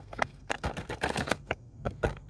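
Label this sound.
packaging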